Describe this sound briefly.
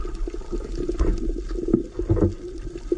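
Underwater ambience picked up by a camera in its waterproof housing: a steady, muffled water rush with scattered clicks and crackles.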